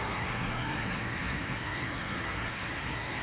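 Ducati Panigale V4S's V4 engine running at a steady cruise, holding an even, buzzy note with no revving, under a rush of wind and road noise.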